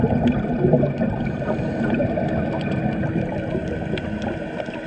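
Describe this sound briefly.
Scuba diver's breathing on a regulator, recorded underwater: a short hiss on each inhale.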